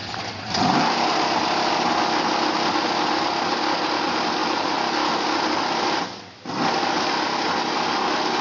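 Fire truck engine driving its pump at full throttle while the hose throws water: a loud, steady high-revving run that rises sharply under a second in and briefly drops out about six seconds in.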